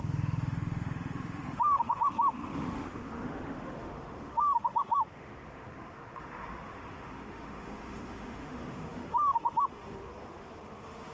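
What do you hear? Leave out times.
Zebra dove cooing.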